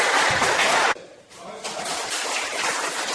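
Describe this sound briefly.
Audience applauding.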